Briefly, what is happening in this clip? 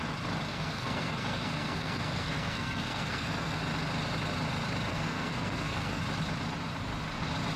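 A vehicle engine running steadily, heard through a shotgun microphone.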